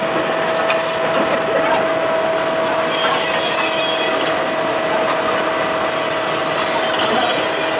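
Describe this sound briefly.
Steady machine hum with a constant whine, like shop machinery or a motor running, over a background of workshop noise.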